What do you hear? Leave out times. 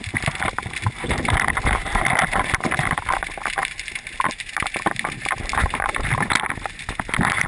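Water and crackling clicks heard underwater through a camera housing.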